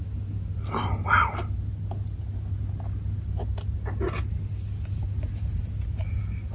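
Crumpled paper towel rustling and crinkling as it is handled, loudest in a short burst about half a second in, followed by a few faint clicks, over a steady low hum.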